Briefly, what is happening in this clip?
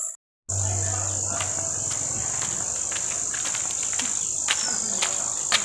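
Insects buzzing steadily with a high-pitched drone, with faint bird calls now and then.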